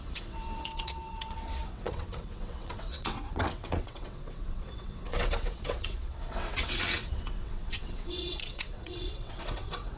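Irregular clicks and knocks of hard plastic and metal as an InFocus DLP projector is taken apart by hand: its lamp-compartment cover is lifted off and a screwdriver works at the lamp's screws. Under it runs a steady low hum.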